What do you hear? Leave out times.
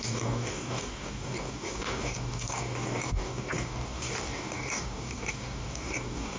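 Close-miked chewing of a mouthful of sushi roll dipped in soy sauce: irregular small clicks and smacks of the mouth.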